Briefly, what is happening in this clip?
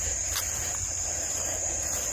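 Steady, high-pitched chorus of insects, with a few light clicks.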